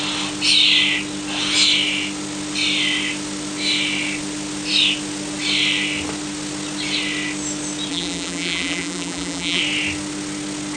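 Hawk nest with downy chicks heard over a nest-camera feed through a TV speaker: a harsh call repeated about once a second, over a steady electrical hum.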